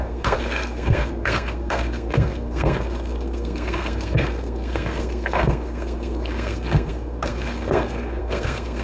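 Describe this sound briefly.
A black plastic spoon stirring moist cornbread dressing in a mixing bowl, with irregular clicks and knocks against the bowl.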